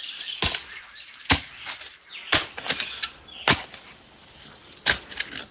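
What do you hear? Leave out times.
Small hand shovel being driven into the ground to dig a hole.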